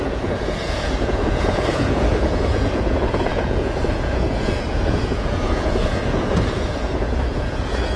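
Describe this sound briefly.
Double-stack intermodal container train passing close at speed: the steady, loud noise of its wheels running on the rails and its cars rolling by.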